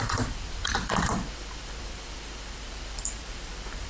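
Computer keyboard keystrokes: two quick runs of key taps in the first second and a half, as a number is retyped in the code, then a single faint click about three seconds in.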